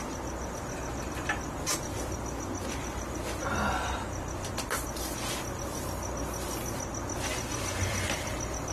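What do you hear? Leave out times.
Crickets chirping faintly in a steady, evenly pulsed trill.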